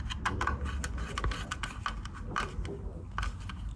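A screwdriver tightening a terminal screw on a Honeywell T6360B room thermostat's terminal block, heard as small irregular clicks and scrapes of metal on the screw and plastic housing. One sharper click comes about two and a half seconds in.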